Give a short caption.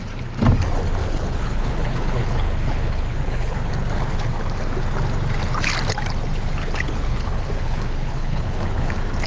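Muffled underwater rumble of water moving around a submerged camera.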